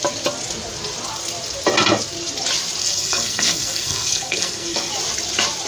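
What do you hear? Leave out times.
Chopped onion, capsicum, tomato and green chilies frying in oil in a nonstick wok.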